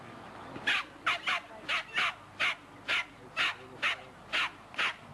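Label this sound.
dog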